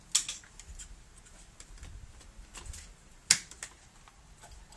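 Scattered plastic-and-metal clicks and knocks of a graphics card being handled and pushed into a motherboard's PCIe slot, with a sharp snap about three and a half seconds in as the card seats.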